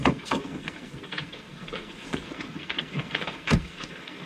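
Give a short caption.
Scattered light clicks, taps and rustling from hands working the plastic dashboard trim and gauge cluster loose.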